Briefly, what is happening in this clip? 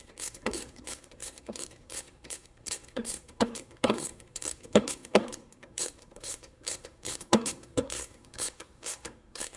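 A few scattered clicks.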